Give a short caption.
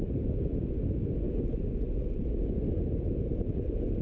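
Steady, loud wind rumbling on the microphone of a paraglider pilot in flight.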